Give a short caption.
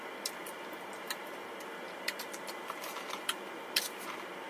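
Steady low hum inside a car cabin with a few faint ticks.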